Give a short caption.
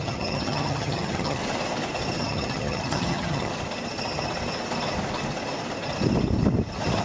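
Crane engine running steadily.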